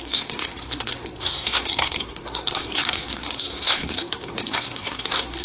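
Foil wrapper of a Pokémon card booster pack crinkling and tearing as it is opened by hand: a run of irregular crackles, louder about one and three and a half seconds in.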